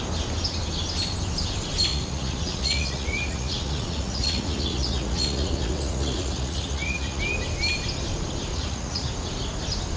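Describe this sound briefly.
Wild birds chirping and twittering.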